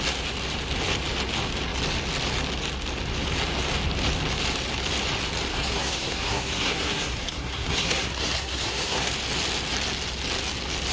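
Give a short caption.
Heavy rain pelting a moving car's windshield and roof, a dense steady hiss, over a low steady road and engine rumble heard from inside the cabin.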